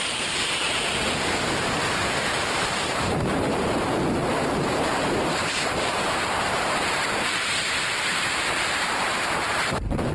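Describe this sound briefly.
Freefall wind rushing hard over the camera's microphone during a tandem skydive, rising and falling a little as the pair turn.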